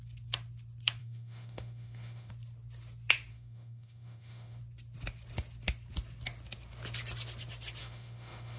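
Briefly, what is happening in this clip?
Hands and fingers rubbing and tapping right against the microphone.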